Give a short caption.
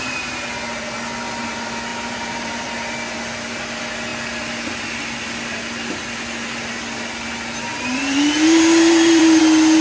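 Suction motor of an iLife B5 Max robot vacuum running with a steady hum and a fainter high whine.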